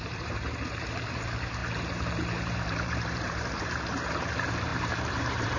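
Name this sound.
stream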